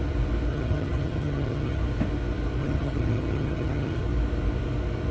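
Steady background hiss with a low hum: room tone on a phone microphone, with one faint click about two seconds in.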